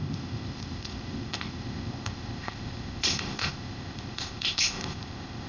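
White plastic snap-on lid being pried off a small square plastic jelly cup: a handful of sharp plastic clicks and cracks, the loudest about three seconds in and a quick cluster around four and a half seconds in.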